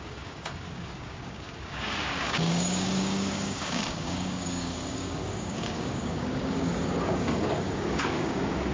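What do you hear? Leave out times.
Heavy diesel semi-truck engines running and pulling by.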